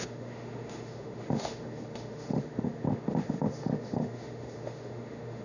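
A plastic spatula scraping whipped topping out of a plastic tub: a click, a single scrape about one and a half seconds in, then a quick run of about eight short squeaky scrapes in under two seconds.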